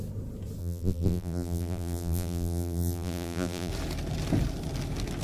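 Steady low engine and road rumble inside the cabin of a SsangYong Rexton Sports Khan pickup driving slowly on a rough track, with light ticks of rain on the glass. A couple of sharp knocks come a little over half a second in.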